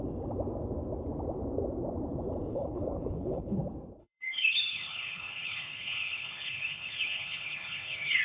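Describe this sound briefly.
Nature ambience in separate cuts. It opens with low bubbling water.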